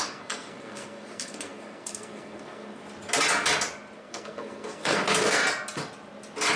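Metal checker plate and steel frame parts clattering and scraping against each other as the plate is handled and fitted into place, in a few short bursts.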